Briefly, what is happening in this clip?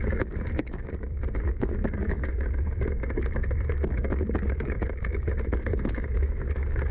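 Mountain bike riding over rough, rocky ground: a steady low rumble, with a dense run of clicks, knocks and rattles from the bike and its tyres on the stones.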